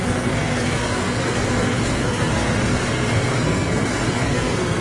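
Steady background hiss with a faint, even hum, unchanging throughout.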